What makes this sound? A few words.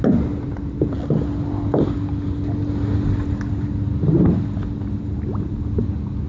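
boat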